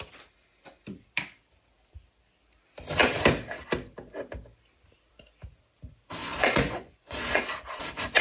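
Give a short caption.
Kitchen knife slicing eggplant into sticks on a wooden cutting board: short runs of cuts, the blade knocking on the board, separated by brief pauses.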